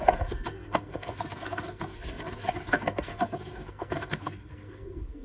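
Metal spoon scraping and clinking against a stainless steel bowl in quick irregular strokes, stirring a thick paste of ground spices, lemon juice and oil. The stirring stops near the end, leaving only a faint low hum.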